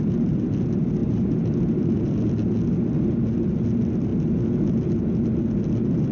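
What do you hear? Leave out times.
Steady low rumble of a Boeing 737-800's CFM56 jet engines and rushing airflow, heard from inside the passenger cabin in flight.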